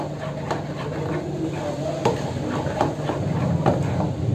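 A bare hand mixing thick gram-flour (besan) batter in a bowl, making irregular wet slaps and squelches a few times a second, with one stronger slap near the end.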